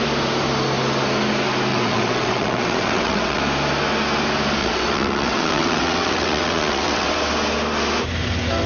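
Wheel loader's diesel engine running as it drives along the street, over a steady hiss; the engine note shifts in pitch every second or two, and the sound changes abruptly near the end.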